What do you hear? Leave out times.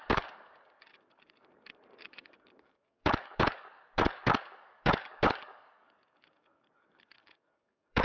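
Rapid fire from a 9mm pistol-caliber carbine during a timed practical-shooting stage.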